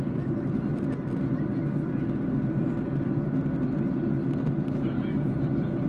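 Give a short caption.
Steady cabin noise inside a Boeing 737-800 in flight, heard from a window seat by the wing: the even roar of its CFM56 engines and the air rushing past the fuselage, with a few faint steady tones above it.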